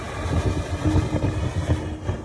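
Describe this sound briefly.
Water extraction equipment running steadily while its hose draws water out of a flooded sump pit. The motor noise is loud, with uneven swells in level.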